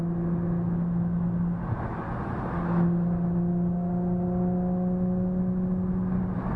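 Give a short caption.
Steady road and engine noise inside an Infiniti G35 sedan cruising at highway speed.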